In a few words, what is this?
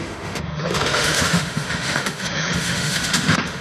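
skid-steer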